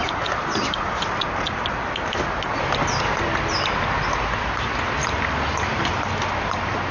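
Plastic toy horse hooves tapping on a ledge as the toys are walked along, giving light, irregular clicks several times a second. A bird chirps briefly a couple of times about halfway through.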